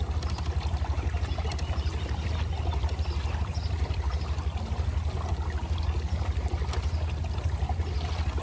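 Water trickling and swishing along a kayak's hull, over a steady low rumble. The sound cuts out briefly near the end.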